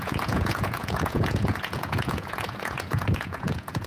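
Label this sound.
crowd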